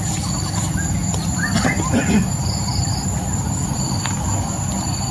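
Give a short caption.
Insects chirping in short, repeated high pulses over a steady rushing background noise.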